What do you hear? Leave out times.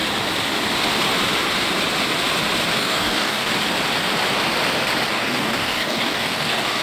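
Small stream tumbling fast down a steep rocky channel: a steady rush of white water.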